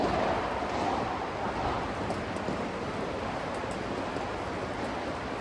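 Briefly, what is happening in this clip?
Padel ball knocks.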